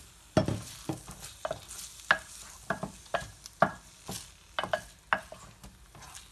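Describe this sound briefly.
Wooden spoon stirring onion and a chicken leg in a tagine base, with many sharp taps and scrapes against the pan in two busy spells and a quieter stretch between them; the onion frying faintly in the oil underneath.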